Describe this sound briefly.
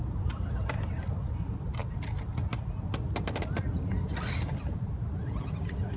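Axial SCX10 radio-controlled scale crawler working over a log and dry leaves.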